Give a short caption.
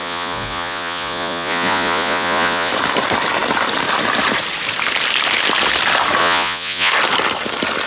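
Water running from a bamboo pipe spout and splashing onto the ground and over hands. It grows gradually louder.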